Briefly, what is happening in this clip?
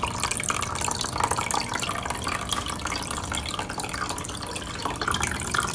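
Water from a small tabletop fountain trickling and splashing down its rock-like tiers into the basin.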